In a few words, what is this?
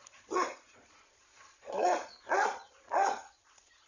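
dog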